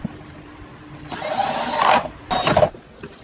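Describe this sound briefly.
Hands handling the metal case of a power amplifier on a wooden bench: several short scraping slides, with sharp knocks and clicks of metal against metal and wood.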